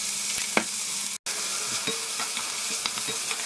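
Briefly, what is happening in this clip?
Chopped onion and garlic sizzling in olive oil in an enamelled pot, stirred with a wooden spoon, with a few light clicks of the spoon against the pot. The onion is being fried until it turns lightly golden.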